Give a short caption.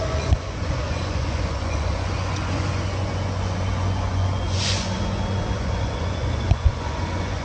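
Metro-North GP40FH diesel locomotive pulling a short commuter train away from the station: a steady low diesel rumble that slowly fades as the train recedes.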